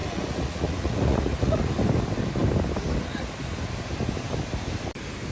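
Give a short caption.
Strong wind buffeting the microphone over the steady wash of large waves breaking against shoreline rocks.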